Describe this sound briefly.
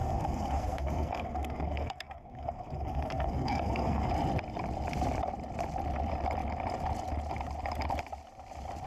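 A vehicle riding along a rough dirt trail: a steady drone with frequent rattles and knocks from the bumps, and a low rumble of wind on the microphone.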